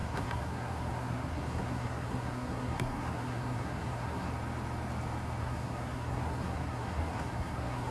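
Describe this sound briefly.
Steady low electrical hum and background hiss on the recording, with a few isolated short clicks.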